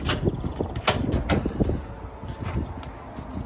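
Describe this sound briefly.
Stainless-steel warming cabinet doors being unlatched and opened.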